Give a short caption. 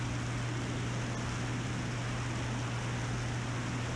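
Piper Turbo Saratoga's turbocharged six-cylinder engine and propeller droning steadily in flight, a constant low hum under a heavy rush of wind noise on the outside-mounted camera.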